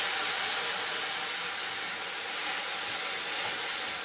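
Water sizzling and simmering in a hot kadhai of oil, spices and dried fenugreek leaves, a steady hiss that slowly dies down.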